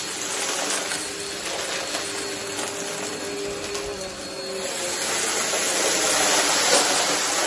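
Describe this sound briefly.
Vacmaster bagless upright vacuum cleaner running over carpet and sucking up scattered confetti and glitter: a steady motor hum under rushing airflow that swells and fades as it is pushed back and forth.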